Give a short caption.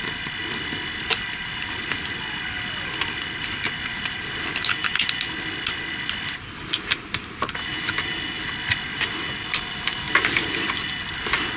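Light clicks and taps of 3D-printed plastic model-engine parts being handled and fitted together by hand.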